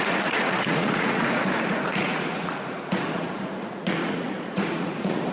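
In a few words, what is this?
applause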